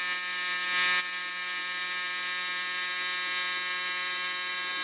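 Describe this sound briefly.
Abrasive blast cabinet with a steady electric hum, broken by a few short bursts of blasting hiss from the air-fed blast gun.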